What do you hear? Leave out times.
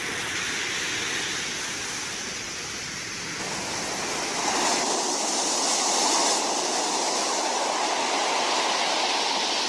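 Rough, stormy sea waves breaking and surging against a stone harbour wall: a continuous heavy wash of surf and foam.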